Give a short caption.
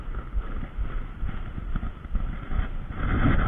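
Wind buffeting the microphone over the steady rush of a fast-flowing river.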